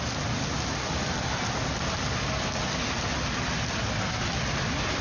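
Heavy rain falling steadily on wet paving, with scattered sharp ticks of single drops close by.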